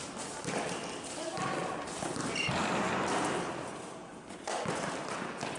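A basketball game: the ball thudding on the hard court and players' voices, with a loud crash about two and a half seconds in that fades over a second or so.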